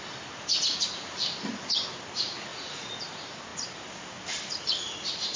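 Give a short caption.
Small birds chirping.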